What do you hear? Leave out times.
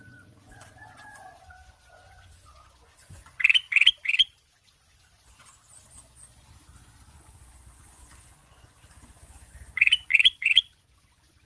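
Ruby-throated bulbul (kutilang emas) singing.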